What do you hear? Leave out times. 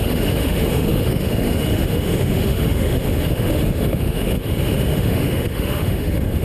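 A 1982 Tomos A3MS moped's small two-stroke engine running at riding speed under heavy wind buffeting on the mount.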